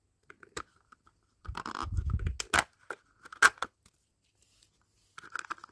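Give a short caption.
Plastic wrapping being torn and peeled off a Mini Brands surprise capsule in several short crinkly bursts, with sharp clicks from the hard plastic shell being handled and prised open.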